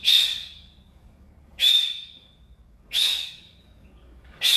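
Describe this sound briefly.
Taekwondo pattern being performed.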